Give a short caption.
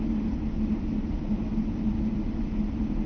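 Steady low hum and rumble of a jet airliner's cabin on the ground after landing, with engines at idle and the air system running.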